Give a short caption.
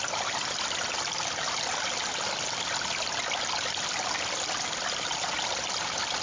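Small shallow creek flowing softly over a gravel and pebble bed: a steady babble of running water with fine splashing, light and high with little low rumble.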